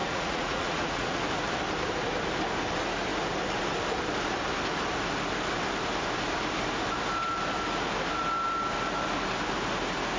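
Loud, steady roar of ship's engine-room machinery. A thin high tone sounds twice in a row, with a short break, near the end.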